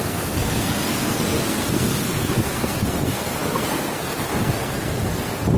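Typhoon storm-surge waves breaking and washing across a concrete seawall walkway, a steady rush of surf with wind buffeting the microphone. A louder surge of noise comes near the end.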